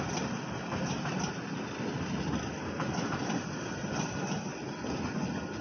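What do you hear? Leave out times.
Bangladesh Railway passenger train's coaches rolling past close by, a loud steady rumble and rattle of wheels on the rails.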